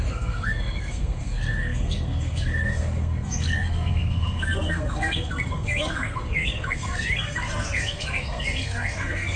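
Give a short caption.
Many caged white-rumped shamas (murai batu) singing at once: a dense, overlapping tangle of whistles, chattering and rapid trills, with no pause, over a steady low rumble.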